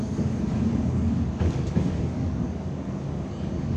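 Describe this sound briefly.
Tatra T6A5 tram riding along the track, heard from inside the passenger cabin: a steady low rumble of wheels and running gear, a faint steady whine, and a few faint clicks.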